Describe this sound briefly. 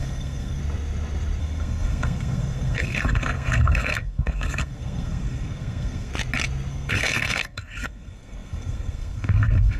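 Studebaker M29C Weasel's six-cylinder engine running with a steady low drone as the tracked vehicle drives through brush.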